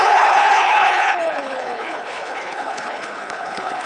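Football stadium crowd celebrating a goal: a sudden mass shout of many voices, loudest for the first second and a half and sliding down in pitch, then easing into steady cheering.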